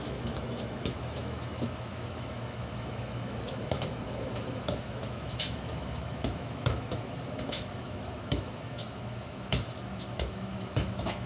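A football being kicked and bouncing on a paved yard: short sharp thuds at irregular intervals, more frequent in the second half, over a steady low background hum.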